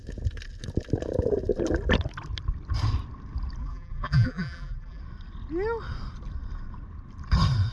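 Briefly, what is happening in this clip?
Underwater recording of a diver swimming: muffled water rushing with many faint clicks and knocks.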